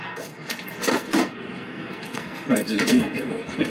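A few sharp knocks, the loudest about a second in, followed by a brief stretch of quiet speech.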